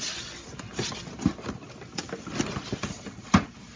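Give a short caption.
Handling noise: scattered light knocks and rustles.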